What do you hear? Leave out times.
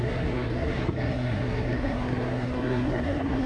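Outboard motor of an inflatable dinghy running steadily while the boat moves at speed over choppy water, with wind and rushing water around it.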